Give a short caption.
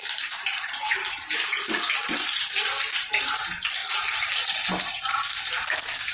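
Mushroom pakodas deep-frying in hot oil in a kadai: a steady sizzling hiss with fine crackles.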